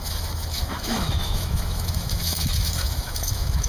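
Belgian Sheepdogs playing on frozen ground and dry leaves: paws scuffling and padding, with a few soft low thuds.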